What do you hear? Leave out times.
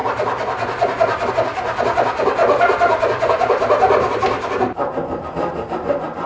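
Saw cutting through a painted wooden cabinet foot, trimming it along a scribe line so the cabinet sits to the floor.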